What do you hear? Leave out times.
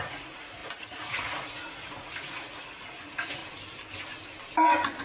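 Goat meat and onions sizzling in a kadai on medium heat while a long metal spatula stirs and scrapes against the pan.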